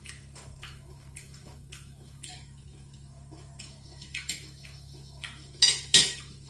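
A fork clicking lightly against a plate while eating, with two louder clinks close together about six seconds in, over a steady low hum.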